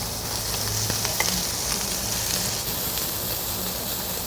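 Diced pork (dwitgogi) sizzling steadily on a hot griddle plate, a fresh batch just poured on. There is a sharp click at the start and a few fainter clicks in the first second and a half.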